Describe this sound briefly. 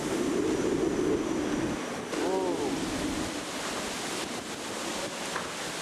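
Typhoon-force wind blowing hard with heavy wind-driven rain, a dense steady rush.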